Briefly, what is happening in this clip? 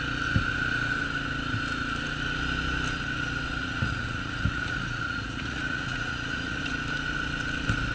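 Can-Am Outlander 400 ATV's engine running steadily as the quad travels over a rough track, with a steady high whine and scattered knocks and rattles.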